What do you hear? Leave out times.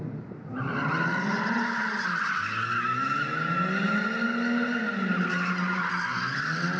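Car spinning donuts on concrete, with thick tyre smoke.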